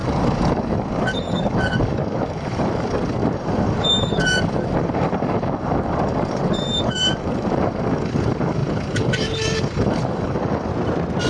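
International B-250 tractor's diesel engine running steadily under load while pulling a mounted plough through turf. Short high squeaks come in pairs about every two and a half seconds.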